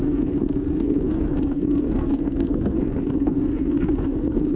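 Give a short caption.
Steady low rumble of wind and ride vibration picked up by an action camera mounted on a mountain bike rolling along a rough dirt track, with many small knocks and rattles from bumps.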